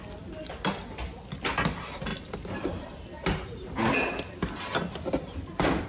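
A cooking utensil clinking and knocking against a pan while thick macaroni and cheese is stirred: irregular sharp knocks, about one a second, the loudest about three and a half seconds in and near the end.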